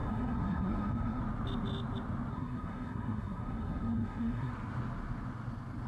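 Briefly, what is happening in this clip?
Ride noise from a Hero Super Splendor motorcycle in town traffic: steady wind and engine noise that eases off gradually.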